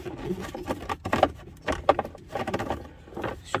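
Plastic cabin air filter cover and filter clicking, knocking and rubbing in their housing as the cover's corner tabs are pushed in and the filter is slid out. The sounds are a string of irregular clicks and scrapes, loudest about one and a half seconds in.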